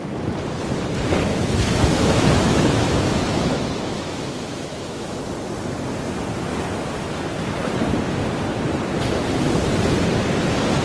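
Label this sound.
ocean waves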